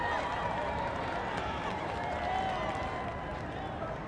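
Large crowd of many voices calling and cheering at once, overlapping into a dense din, easing off slightly toward the end.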